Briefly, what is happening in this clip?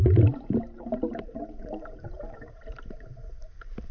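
Underwater sound picked up by a camera held below the surface over seagrass: muffled water movement and gurgling, peppered with many small clicks and crackles.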